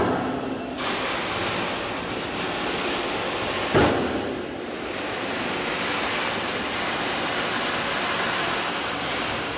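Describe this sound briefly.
Two-axis head-and-tail-stock welding positioner turning a long steel frame on its electric gear motors: a steady mechanical rumble.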